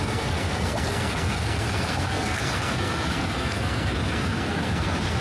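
Steady rushing of a flowing mountain stream.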